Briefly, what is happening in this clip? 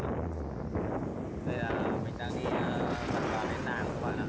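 Wind buffeting the microphone while riding an electric bicycle along a road: a steady, loud rumble.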